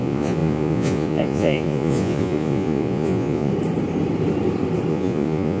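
Steady low background rumble of an open-air setting, with a couple of faint short chirps about one and a half seconds in and a few faint high ticks scattered through.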